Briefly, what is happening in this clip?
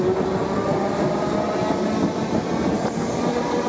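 Southern electric multiple unit pulling out past the platform.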